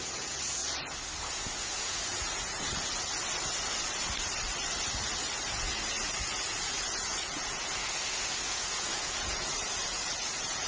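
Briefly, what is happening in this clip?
High-pressure water jet from a hand-held spray wand hissing steadily as it blasts dirt off fresh ginger roots.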